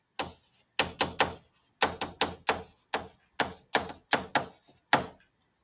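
A stylus tapping and stroking on a tablet screen while handwriting: a string of short, sharp taps, roughly two a second.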